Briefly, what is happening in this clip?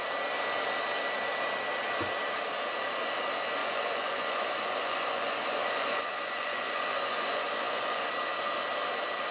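Electric heat gun blowing steadily with a thin high whine, drying the freshly washed wooden clock case and plate.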